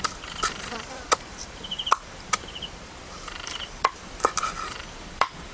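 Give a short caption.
Cleaver chopping ginger on a wooden chopping board: scattered single knocks.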